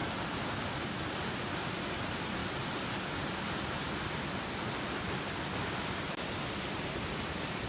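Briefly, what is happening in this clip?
Sol Duc Falls, a waterfall splitting into several channels, pouring into its narrow rocky gorge: a steady, unbroken rush of water.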